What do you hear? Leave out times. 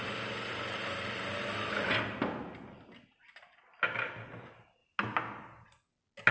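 Jack industrial single-needle lockstitch sewing machine stitching a seam.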